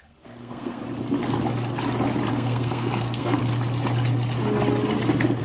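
Queenar Mini bubble washing machine starting its wash about half a second in: a steady motor hum with water churning and sloshing around the clothes in the tub.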